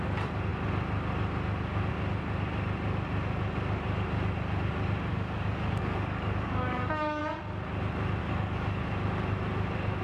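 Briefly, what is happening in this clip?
Class 55 Deltic diesel locomotive's twin Napier Deltic two-stroke engines running under power as it hauls its coaches away, a loud steady low drone over the rumble of the train on the track.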